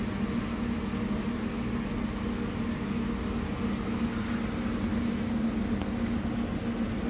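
Steady low machine hum with a constant hiss over it, unchanging throughout.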